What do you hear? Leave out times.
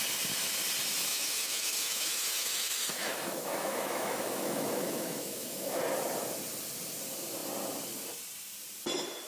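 Hypertherm Powermax 30 plasma cutter firing into aluminium sheet.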